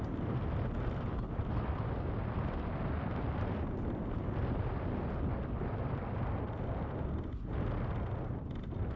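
Wind buffeting and riding rumble on a bike-mounted camera's microphone as a mountain bike rolls along a dirt trail: a steady, loud noise that briefly dips twice near the end.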